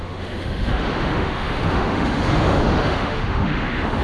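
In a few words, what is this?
surf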